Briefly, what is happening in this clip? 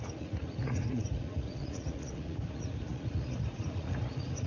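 Open-air ambience: scattered faint, high, short chirps, like small birds, over a low steady rumble.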